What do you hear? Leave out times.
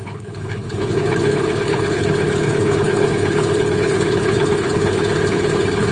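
Elna Lotus sewing machine, its hook pinion gear newly replaced, running and stitching steadily through fabric.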